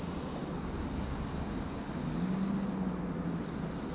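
Steady outdoor background noise: a low rumble with a light hiss, joined about two and a half seconds in by the low steady hum of a distant vehicle engine.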